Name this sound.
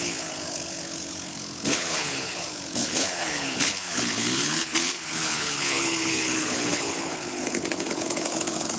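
dirt bike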